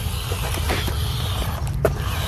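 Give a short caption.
Hobby Plus CR-18 1/18-scale RC crawler working over rough trail ground: tyres and chassis scraping and rubbing on rock and dirt over a steady low rumble, with a few sharp knocks.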